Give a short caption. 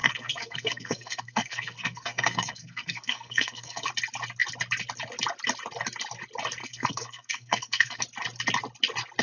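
Water from two small tabletop fountain jets splashing steadily back into their plastic basins, with a steady low hum underneath.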